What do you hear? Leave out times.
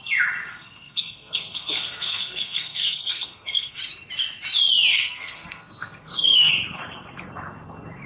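Wild birds calling: repeated short whistled notes that slide downward, amid busy chirping, over a faint steady high insect whine.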